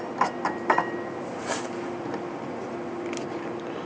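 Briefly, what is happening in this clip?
A metal knife blade scraping and clicking against a small metal vaporizer chamber over a stainless steel ashtray, emptying out spent herb: short bursts of scraping and clinks.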